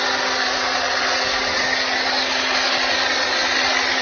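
Pressure washer running steadily with a foam cannon spraying: a constant motor-and-pump tone under the loud hiss of foam jetting onto the car's panels.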